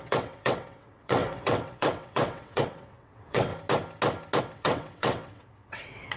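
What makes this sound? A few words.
hammer and chisel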